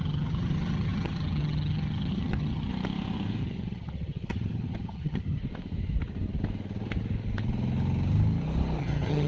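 Motorcycle engine running under way, its pitch wavering, dipping around the middle and rising again in the second half, with scattered sharp clicks.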